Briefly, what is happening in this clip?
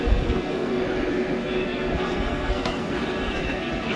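Indistinct distant talk over a steady background hum, with a few faint clicks as shirts on hangers are pushed along a metal clothes rack.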